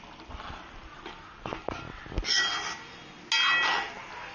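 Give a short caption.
Steel spoon clinking and scraping against a pan while field beans are stirred into a thick gravy.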